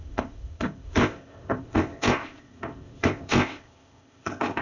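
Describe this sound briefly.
Small cut wooden blocks being set down and knocked against each other and the workbench.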